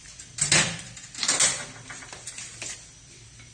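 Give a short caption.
Samsung microwave oven's running hum cuts off with a short beep as a panel button is pressed.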